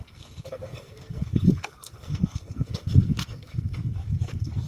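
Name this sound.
wind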